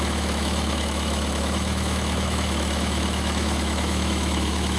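Spark-ignition engine running on wood gas from a downdraft gasifier, idling steadily with an even, unchanging beat.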